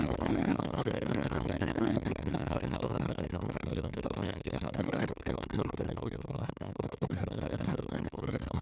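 Bajaj Pulsar RS200's single-cylinder engine pulling hard at high speed during a top-speed run, heard under heavy wind rush on the microphone. A steady engine tone stands out for the first two seconds, then blends into the wind noise.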